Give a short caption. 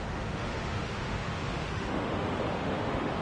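Rushing floodwater of a creek and waterfall swollen with snowmelt and heavy rain: a steady noise of water.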